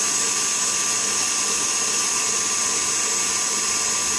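Heavy-duty stand mixer running steadily, its wire whisk beating still-liquid dairy whipping cream in a steel bowl: an even motor whine over a constant high hiss.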